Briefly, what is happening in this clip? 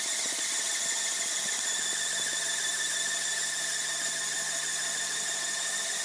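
Tripet MUS-100 universal grinder running idle, not cutting: its belt-driven external grinding spindle spins under oil-mist lubrication while the hydraulic table traverses.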